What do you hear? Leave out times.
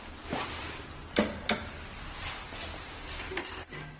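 Sharp knocks and clicks from the freight elevator's landing doors and call-button panel.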